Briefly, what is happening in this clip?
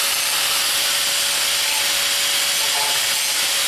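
Corded angle grinder running against the cut end of a steel PTO shaft tube, deburring its sharp edges, with a steady motor whine under a grinding hiss.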